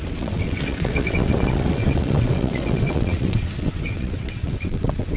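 Open-topped safari jeep driving along a rough track: a rough engine-and-road rumble with wind buffeting the microphone, and short high-pitched chirps repeating over it.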